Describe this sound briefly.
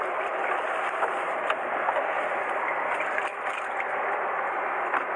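Steady rushing noise on a fishing boat's deck, with scattered light knocks and clicks from a fish being handled.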